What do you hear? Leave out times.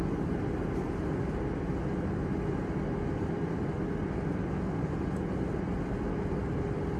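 Steady cabin noise inside an Airbus A321 on descent, heard from a window seat over the wing: a continuous low rumble of engines and airflow.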